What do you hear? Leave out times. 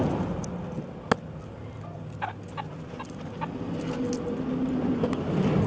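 Motor vehicle engines passing, swelling and fading several times, with a few sharp clicks and taps in between.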